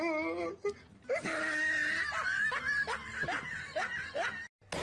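A person laughing hard: a wavering laugh at first, then a long run of quick, high-pitched laughter that breaks off near the end.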